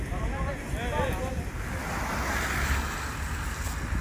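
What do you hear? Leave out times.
Wind buffeting the microphone as a constant low rumble that swells and eases, over the noise of road traffic and scattered voices.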